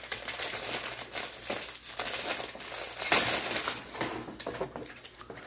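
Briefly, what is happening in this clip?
Plastic bag around a T-shirt crinkling irregularly as hands pick and pull at it, trying to open it without a knife.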